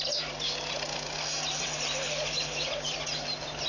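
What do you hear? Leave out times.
Natural pond ambience: many short, high bird chirps and peeps throughout, with several stretches of high insect buzzing. A steady low hum runs underneath.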